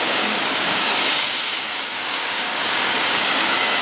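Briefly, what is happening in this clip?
Dolphin commercial conveyor dishwasher running, its wash jets spraying water through the chamber: a loud, steady hiss.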